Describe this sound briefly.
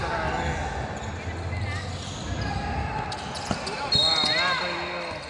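Sounds of a basketball game in a gym: the ball bouncing on the court and voices shouting, echoing in the large hall.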